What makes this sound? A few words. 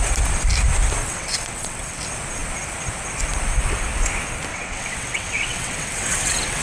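wind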